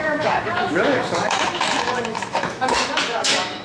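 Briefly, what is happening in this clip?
Indistinct voices talking, with a few sharp clicks and knocks scattered through.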